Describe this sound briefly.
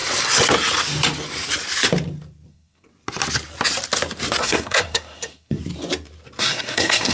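Handling and opening a small cardboard box of microphone accessories on a table: irregular knocks, scrapes and rustling of cardboard and packaging.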